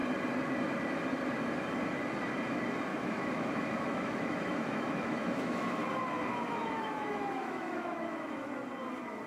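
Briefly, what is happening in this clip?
Geared headstock of a Tuda Jumbo 1250/4000 engine lathe with its 30 HP motor, running its spindle and large chuck at top speed, 590 RPM.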